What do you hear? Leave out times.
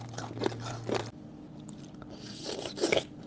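Close-miked crunching and chewing of sugary candies, including sugar-crusted amber candy (kohakutou): many sharp, crackly bites and chews, with a few louder crunching bursts.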